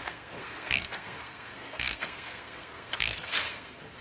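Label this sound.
ratchet wrench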